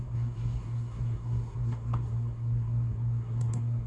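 A steady low hum that pulses about five times a second, with two quick clicks close together near the end.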